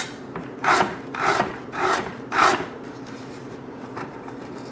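Kitchen knife scraping across a wooden cutting board in four short rasping strokes about half a second apart.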